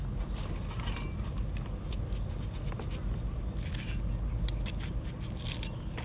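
Small scrapes and clicks of a cleaver blade against a small onion as it is peeled by hand, coming more often in the second half, over a steady low rumble.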